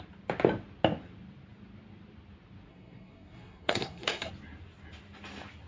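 A few short, sharp clicks and knocks of small hard objects being handled: three in the first second, then a few more from about four seconds in.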